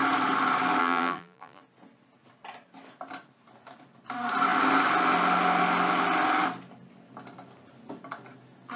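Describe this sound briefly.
Singer Facilita domestic sewing machine stitching through an elasticated waistband in six short runs.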